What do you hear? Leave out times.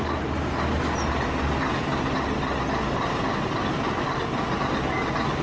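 Scania K113CL coach's 11-litre DSC11 diesel engine running at idle.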